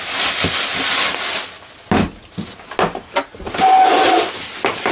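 A plastic carrier bag rustling, then several sharp knocks and a shuffle of cardboard as pizza boxes are set down and opened on a wooden table.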